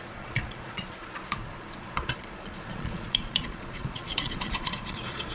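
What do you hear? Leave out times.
Knives and forks clinking and scraping on dinner plates as people eat: many sharp clinks scattered throughout, with a few longer scrapes.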